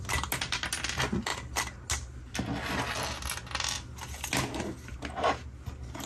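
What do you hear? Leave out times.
Small hard plastic clicks and clinks from nail brushes in clear plastic tubes being handled and unpacked, with soft packaging rustles in between.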